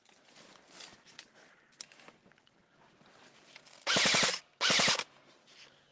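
Two short full-auto bursts from an M4-style airsoft rifle, each about half a second long and a moment apart, the rapid shots running together.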